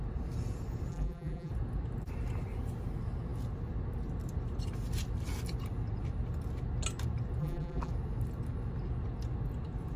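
Eating sounds: chewing, and scattered clicks and scrapes of a plastic fork and chopsticks against a styrofoam takeout container, over a steady low hum in the car cabin.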